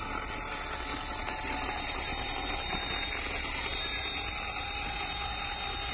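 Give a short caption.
Cordless drill turning a homemade PVC chain-drive tractor gearbox.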